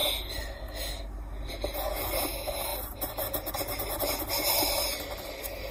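Pencil scratching on paper in short, irregular strokes, faint and continuous, with a few louder scrapes near the end.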